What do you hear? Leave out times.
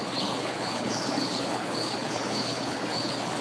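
Tennessee Walking Horse moving at a steady gait on soft arena dirt.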